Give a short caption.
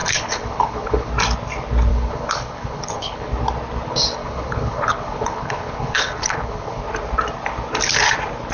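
A person chewing a crisp chocolate snack close to the microphone, with irregular soft crunches and mouth clicks.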